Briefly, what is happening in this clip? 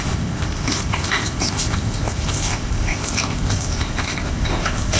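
A person biting and chewing seafood from a seafood boil: a string of short, irregular wet crunches and clicks from the mouth, over a low steady hum.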